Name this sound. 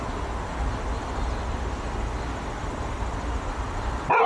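dog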